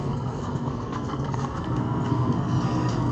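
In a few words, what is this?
vehicle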